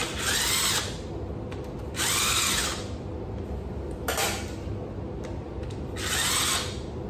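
Cordless power tool spinning off the caps over the intake cam (AVCS) sprockets of a Subaru WRX engine. It runs in three bursts of about a second each, the motor pitch rising and falling within each, with a short click between the second and third.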